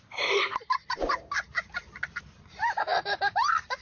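A person laughing: a breathy burst about half a second in, then short clicking sounds and high squealing hoots in the last second or so.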